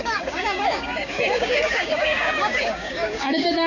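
Several voices chattering and overlapping at once; near the end one louder voice starts speaking over them.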